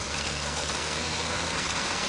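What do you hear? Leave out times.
Škoda Fabia RS TDI rally car's diesel engine running at a steady, unchanging speed, heard from inside the cabin.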